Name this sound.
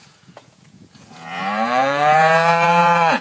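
calf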